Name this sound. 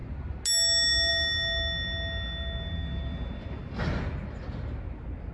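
ding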